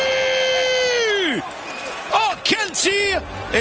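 A French-language hockey commentator's drawn-out shouted goal call: one high note held for about a second and a half, then falling away. A few words of excited commentary follow.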